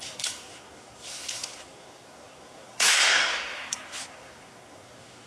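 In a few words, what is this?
rifle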